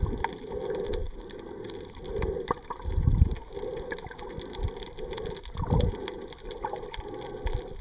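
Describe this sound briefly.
Muffled water sounds recorded underwater.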